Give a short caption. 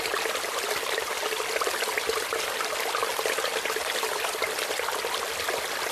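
River water splashing and trickling: a steady wash of water with many small splashes.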